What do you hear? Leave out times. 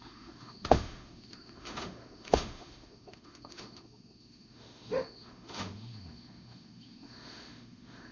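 Night insects keep up one steady high drone. About ten sharp knocks and thumps come through it.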